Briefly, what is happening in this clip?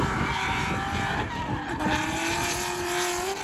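Drift car's V8 engine revving up and down through a drift run.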